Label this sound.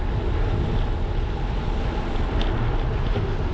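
wind noise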